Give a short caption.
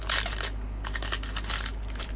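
Plastic wrappers of Topps Pro Debut jumbo baseball card packs crinkling in several short bursts as the packs are picked up and handled, over a steady low hum.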